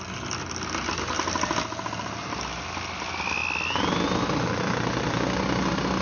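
Electric drill spinning up the crankshaft and flywheel of a piston-less lawnmower engine. It gives a rising whine that levels off after about four seconds, over a steady rattle and vibration. The crank is out of balance now that the piston is gone.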